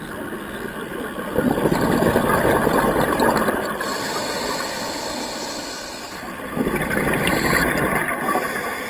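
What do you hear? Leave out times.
Scuba diver's regulator breathing, heard through the camera housing.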